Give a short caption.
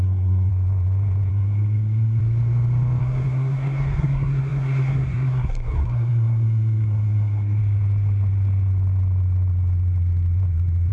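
Motorcycle engine running under way, its note rising and falling several times as the throttle is opened and closed, with a steady drone in between.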